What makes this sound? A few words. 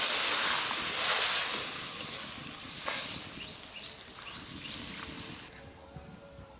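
sizzling pan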